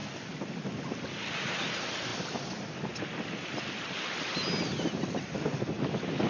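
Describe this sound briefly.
Wind gusting over the microphone along with a wash of surf.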